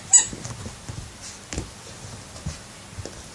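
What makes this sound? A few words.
squeaky toy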